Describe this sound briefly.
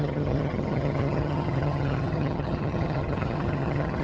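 Steady drone of a boat engine on the river, with a few faint clicks over it.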